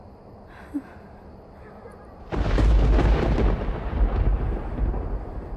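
Thunder: a sudden loud rumble about two and a half seconds in that rolls on and slowly fades, after a faint hush with a single soft click about a second in.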